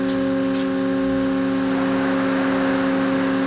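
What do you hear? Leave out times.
Steady machine hum made of several fixed tones from a structural-test rig's hydraulic loading equipment.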